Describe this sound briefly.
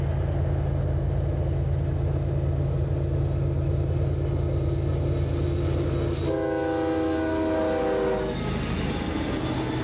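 CSX intermodal freight train passing close by. Its diesel locomotives run with a steady low drone.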